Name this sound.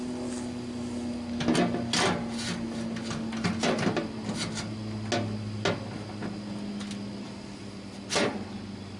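water tank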